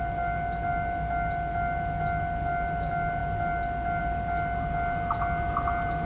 中華路一段, Zhongli Dist., Taoyuan City - Railroad Crossing
The train runs through, traffic sound
Zoom h2n MS+XY